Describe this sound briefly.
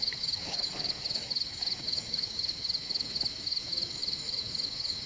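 Night insects trilling in a steady, fast-pulsing high chorus.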